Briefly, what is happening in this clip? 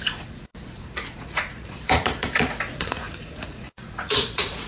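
Plastic and silicone fidget toys, such as a simple dimple, a pop-it and small balls, being handled and set down on a paper-covered table. They make irregular sharp clicks, taps and knocks over a low steady hum.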